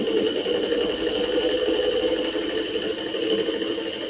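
Electric sewing machine running steadily at an even speed while stitching a long seam through strips of quilting cotton. It makes a constant hum with a thin high whine over it.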